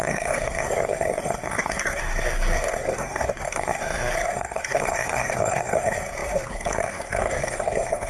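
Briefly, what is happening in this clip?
Steady rushing, gurgling water noise from a camera moving underwater.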